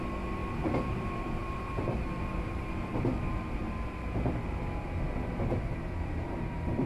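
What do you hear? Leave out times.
Inside a JR West 105 series electric train running on jointed track: the high whine of the MT55A traction motors slowly falls in pitch as the train loses speed, over a steady rumble.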